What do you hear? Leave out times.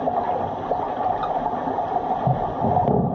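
Muffled underwater sound of a swimming pool picked up by a submerged camera: a steady rushing hum, broken by a few dull thumps.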